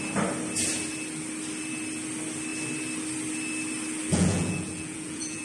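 PCB router depaneling machine homing after a reset: a steady machine hum with an on-off high tone, and a few short knocks as its axes and conveyor return to their origin, the loudest about four seconds in.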